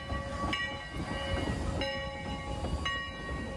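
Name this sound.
steam locomotive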